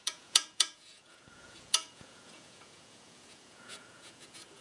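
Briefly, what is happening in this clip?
Sharp metallic clicks as the throttle control lever on a Briggs & Stratton 14.5 hp OHV engine's throttle bracket is worked back and forth by hand, the lever and governor linkage tapping against their stops as the governor spring tightens and slackens.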